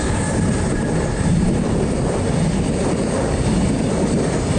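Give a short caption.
Container freight train hauled by an EH500 electric locomotive passing close by: a steady rumble and rhythmic clatter of wagon wheels over rail joints.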